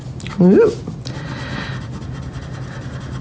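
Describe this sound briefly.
Wax crayon scratching and rubbing across paper as an area is colored in, faint and steady.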